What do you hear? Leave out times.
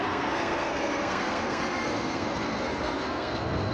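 Boeing C-17 Globemaster III's four turbofan engines on a low flyover.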